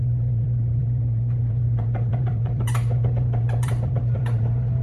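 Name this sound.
dog chewing toy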